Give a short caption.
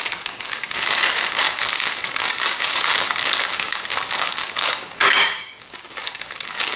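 Foil snack pouch crinkling and crackling as it is handled and tipped out into a dish.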